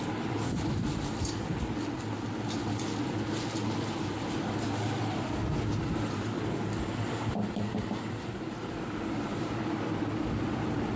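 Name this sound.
flour mill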